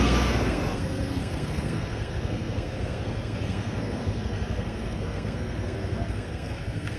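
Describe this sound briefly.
Street traffic heard from a motorbike waiting in a line of cars: a steady engine and traffic rumble.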